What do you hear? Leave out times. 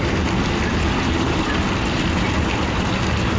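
Steady outdoor background noise: an even hiss with a faint low hum underneath and no distinct calls.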